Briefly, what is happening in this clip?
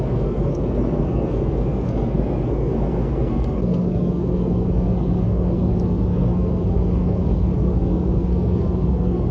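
Steady engine and airflow noise inside the cabin of a Boeing 717-200 with its rear-mounted Rolls-Royce BR715 turbofans running.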